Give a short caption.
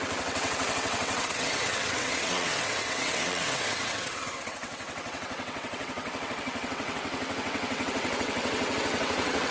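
Honda CBF250's single-cylinder four-stroke engine idling steadily.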